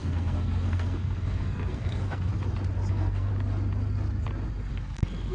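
Car driving slowly in traffic: a steady low engine and road rumble with faint street noise over it, easing a little near the end, and one sharp click about five seconds in.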